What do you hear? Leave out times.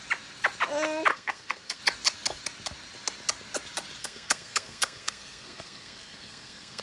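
A baby laughing in high squeals.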